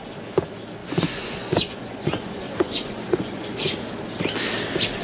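Footsteps at a steady walking pace, about two steps a second, with a couple of soft swishes of cloth.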